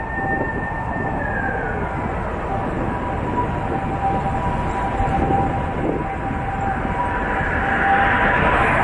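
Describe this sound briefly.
Street traffic heard from a moving bicycle.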